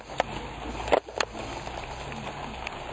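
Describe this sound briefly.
Steady hiss of rain falling on a street.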